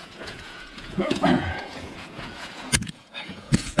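Muffled voices and scuffing, with two sharp knocks, one about three seconds in and another near the end.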